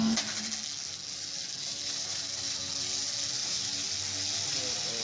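Brush cutter running, its blade scraping and grinding along concrete paving in a steady high hiss.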